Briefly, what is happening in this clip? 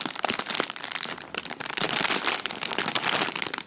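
A plastic Haribo sweets bag crinkled and scrunched by hand, making a dense, crisp crackling.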